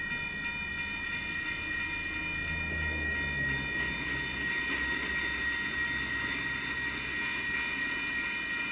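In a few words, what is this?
crossing bell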